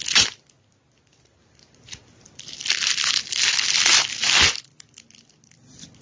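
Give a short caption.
Red holographic metallic foil gift wrap crinkling and tearing as hands pull it open. It comes in several bursts.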